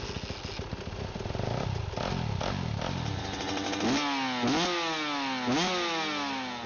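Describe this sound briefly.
Yamaha YZ125 two-stroke dirt bike engine running with a freshly fitted exhaust.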